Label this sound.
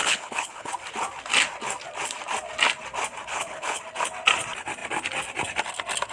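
grater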